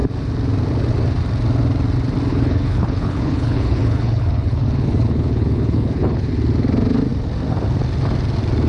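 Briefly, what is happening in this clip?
Dirt bike engine running under way on a ride, its note rising and falling as the throttle is worked.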